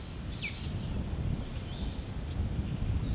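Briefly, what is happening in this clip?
Outdoor ambience: birds chirping and singing with many short, quick calls, over a steady low rumble.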